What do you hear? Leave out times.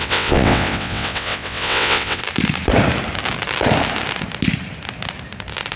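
Aerial fireworks going off in quick succession.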